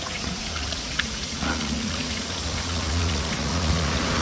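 Steady rush of running water, with a motor vehicle's engine drawing closer and growing louder toward the end.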